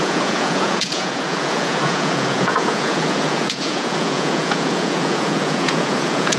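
Steady rush of a waterfall, broken by several sharp cracks of dry sticks being snapped for firewood, two of them in quick succession near the end.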